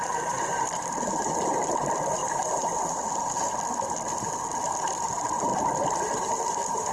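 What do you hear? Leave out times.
Underwater sound.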